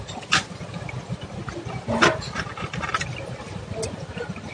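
About five scattered, sharp clicks and taps of a screwdriver and small plastic and metal laptop parts as the Wi-Fi card's screw is taken out, the loudest just before the end.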